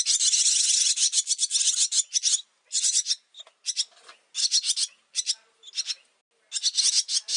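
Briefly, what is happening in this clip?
Barn swallow fledglings begging for food: rapid, raspy, high-pitched chattering in repeated bursts with short pauses.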